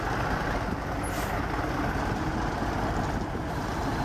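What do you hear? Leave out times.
1977 Ford L8000 dump truck's six-cylinder turbo diesel running steadily.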